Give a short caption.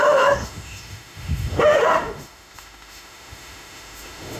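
A dog barking at a lizard it is facing off with.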